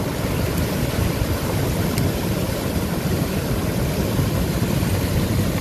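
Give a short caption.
Steady rush of surf breaking on a rocky pebble shore, with a low rumble of wind on the microphone.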